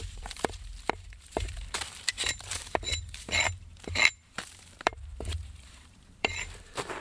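Hatchet chopping wood on a stump chopping block: a series of irregular sharp chops, some with a brief metallic ring, over a low rumble.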